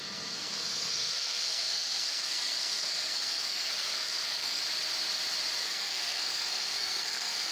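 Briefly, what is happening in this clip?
Mercedes-Benz W220 S320's 3.2-litre M112 V6 engine idling steadily, heard up close at the open engine bay, with a steady high hiss over the running.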